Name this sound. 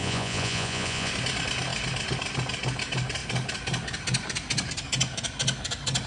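steam engine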